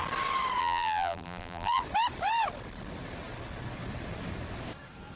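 Roar of a Boeing 747's jet blast on takeoff, with wind buffeting the microphone. A person gives one long high yell and then three short whoops over it. The roar drops away suddenly near the end.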